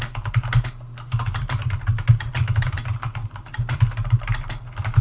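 Typing on a computer keyboard: quick, irregular keystrokes clicking as a line of text is entered.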